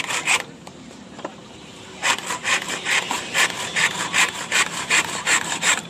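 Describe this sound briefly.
Angle grinder with a sanding disc running and grinding a small steel ring held in pliers, a steady motor whine over the grinding noise, louder after a short dip.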